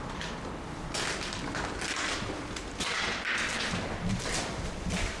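Footsteps scuffing, about half a dozen uneven steps.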